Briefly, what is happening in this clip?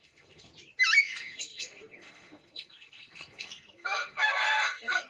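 Alexandrine parakeets calling.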